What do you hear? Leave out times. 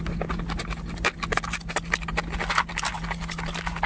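Close-miked eating sounds played at double speed.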